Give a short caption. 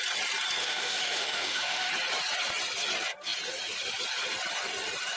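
A turning gouge cutting into an end-grain wood blank spinning on a Record Power CL4 lathe.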